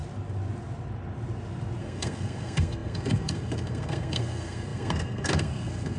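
Car interior: low, steady hum of the car's engine as the car creeps forward, with a handful of sharp, irregular clicks and knocks inside the cabin, the loudest about five seconds in.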